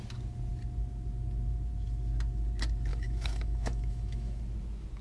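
Steady low rumble with a few small clicks about two and a half to three and a half seconds in, and a faint steady tone from about one second to four seconds in.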